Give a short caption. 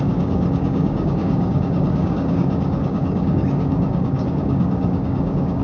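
KiHa 54 diesel railcar heard from inside the passenger cabin: a steady engine hum and rolling rail noise.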